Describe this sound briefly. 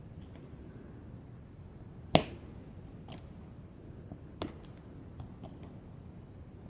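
Diamond painting drill pen picking up and pressing square resin drills onto the canvas: about ten small, sharp clicks at irregular intervals.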